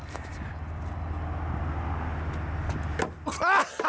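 Low, steady rumble of a motor vehicle that slowly grows louder over about three seconds, then a sharp knock.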